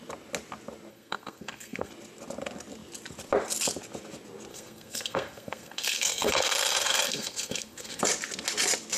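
A paper roll of nickels being torn open and unrolled by hand, the coins clicking against each other and the countertop. There are many small clicks, two sharper ones about three and five seconds in, and a longer stretch of paper tearing and rustling around six seconds in.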